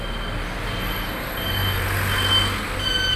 walking in the Street, Traffic Sound, To the east direction